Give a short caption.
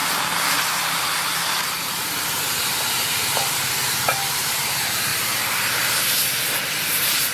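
Oxy-fuel cutting torch hissing steadily as its oxygen jet cuts through a steel axle shaft.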